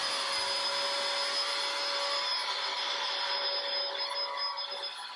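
Small handheld desk vacuum cleaner running: a steady motor whine over a hiss of rushing air, which cuts off suddenly at the end.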